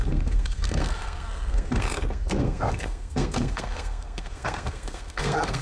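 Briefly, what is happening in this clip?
Low rumble of a pickup truck's engine fading away, with a car door and a scatter of irregular clunks and knocks.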